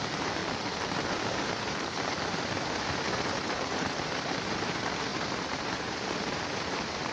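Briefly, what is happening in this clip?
Steady, even hiss of water in heavy flooding, with no distinct splashes or knocks.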